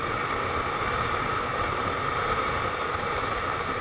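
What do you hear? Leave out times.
Motorcycle engine running steadily at highway cruising speed, mixed with steady wind and road noise.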